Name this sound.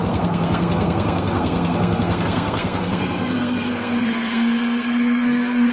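concrete mixer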